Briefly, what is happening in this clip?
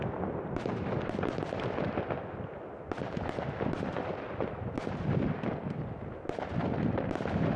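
Consumer firework batteries (cakes) firing shot after shot.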